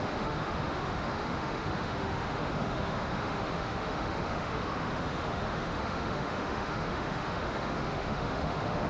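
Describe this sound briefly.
A P-51 Mustang's engine and propeller running steadily in flight, heard through an onboard camera's microphone together with a heavy rush of wind.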